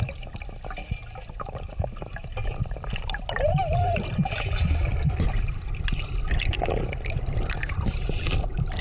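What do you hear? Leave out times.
Water sloshing and gurgling around a GoPro as a snorkeler swims in a river, muffled when under water.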